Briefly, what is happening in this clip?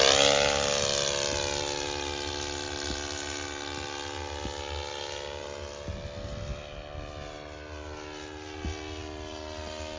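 OS FS-26 Surpass single-cylinder four-stroke glow engine of a radio-controlled Fokker Dr.I triplane in flight, running at steady throttle.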